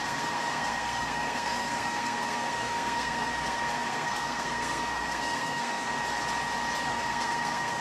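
Computer cooling fans running fast under full CPU load: a steady rush of air with a steady high-pitched whine. The whine is from the CPU cooler fan, which sits with no space between it and the power supply.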